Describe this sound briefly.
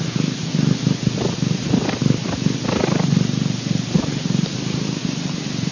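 Mother cat purring steadily, a low, faint rhythmic purr.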